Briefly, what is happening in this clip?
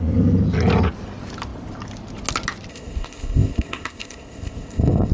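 A dog chewing and crunching raw chicken close up.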